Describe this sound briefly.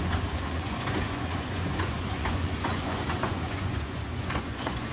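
Crawler bulldozer's diesel engine running steadily under load, with frequent clanks and knocks of its steel tracks and gear.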